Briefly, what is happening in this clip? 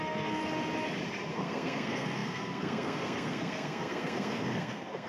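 Electric multiple-unit suburban local train sounding its horn in a short blast.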